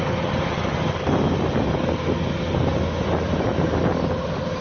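Kubota DC-105X combine harvester's diesel engine and threshing machinery running steadily under load while it cuts rice.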